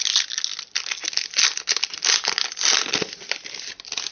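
Foil wrapper of a 2008-09 SP Rookie Threads basketball card pack being torn open and crinkled by hand: a run of crackling with louder crinkles about one and a half, two and a half and three seconds in, stopping just before the end.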